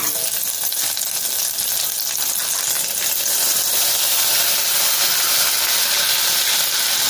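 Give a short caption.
Melted butter sizzling in a small stainless-steel saucepan as a wooden spoon stirs it: the butter is hot and ready for wheat flour to be roasted in it.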